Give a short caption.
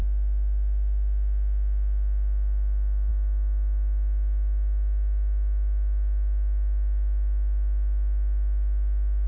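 Steady electrical mains hum with a stack of overtones, unchanging throughout.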